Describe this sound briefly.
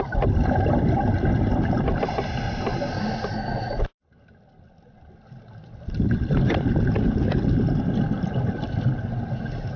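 Scuba diver's regulator breathing heard underwater: three long hissing inhalations, with rushes of gurgling exhaled bubbles between them.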